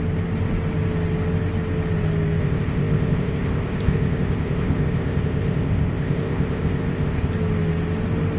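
New Holland backhoe's diesel engine running steadily while the hoe digs, a constant drone with a steady whine held above it.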